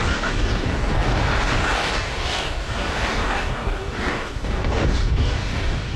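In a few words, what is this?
wind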